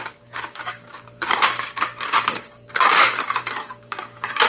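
A set of printed plates being handled and pulled apart, with scraping and rustling. The scraping is loudest about three seconds in, and a few sharp clicks come near the end.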